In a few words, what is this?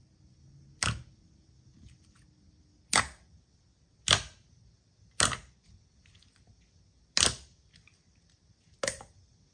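slime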